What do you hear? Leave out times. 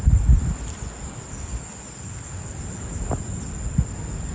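Insects, crickets or cicadas, keeping up one steady high-pitched trill.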